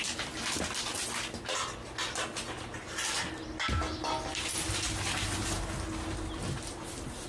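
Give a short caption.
Scattered short knocks and rustles.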